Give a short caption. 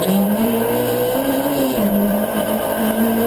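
Ford Fiesta R2 rally car's engine heard from inside the cabin at full stage pace, its pitch climbing and dropping again and again through the gears.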